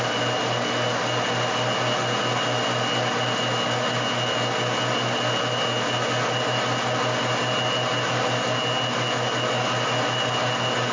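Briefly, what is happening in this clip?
Countertop blender running steadily, puréeing cooked pineapple with cinnamon water, with a thin high whine over the motor.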